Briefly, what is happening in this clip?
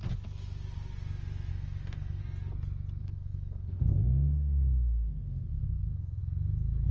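Tuned Subaru WRX's turbocharged flat-four idling steadily.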